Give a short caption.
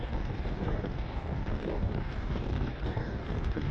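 Heavy wind noise on a bike-mounted camera's microphone while cycling at racing speed, about 26 to 28 mph: a loud, steady, low rumble.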